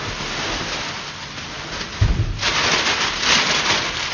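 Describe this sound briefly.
Plastic air-pillow packing and packing paper rustling and crinkling as they are pulled out of a large cardboard box.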